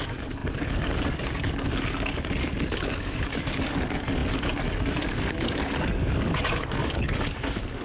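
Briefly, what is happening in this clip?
A mountain bike riding down a dirt trail: wind buffets the microphone while the tyres run over rough ground and the bike rattles and knocks over bumps throughout.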